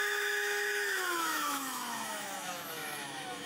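Steady high whine from the HHO torch rig as it is shut down: about a second in, the whine slides down in pitch over two seconds and fades into a faint low hum.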